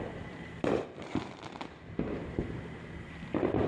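Consumer fireworks going off: a string of sharp bangs and pops at uneven intervals, the loudest about half a second in and a quick cluster of them near the end.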